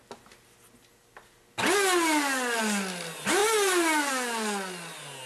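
Eureka AirSpeed One upright vacuum's motor, run with the brush-roll belt off, switched on twice. Each time a very loud whine jumps up in pitch, then falls steadily as the motor winds down. The noise persists with the belt off, so it comes from the motor alone.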